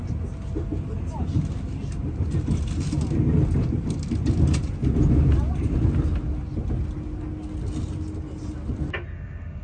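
Class 220 Voyager diesel-electric train heard from inside the carriage as it gets under way: the underfloor Cummins diesel engines and running gear give a deep rumble that swells in the middle. The sound drops away suddenly near the end.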